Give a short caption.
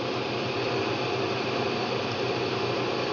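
Drill press running steadily while a center drill is fed into a cast indexing wheel, drilling the last of its 72 evenly spaced holes.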